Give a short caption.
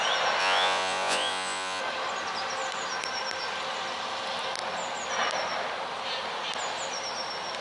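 Outdoor town-park ambience: a steady hum of distant traffic with small birds chirping again and again over it, and scattered sharp clicks.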